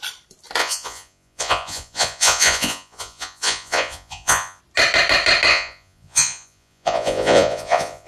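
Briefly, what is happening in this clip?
Small electric mini chopper whirring as it blends herbs, green pepper and onion.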